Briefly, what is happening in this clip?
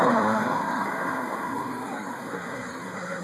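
A 40-horsepower outboard motor driving a 20-foot wooden Carolina dory under way.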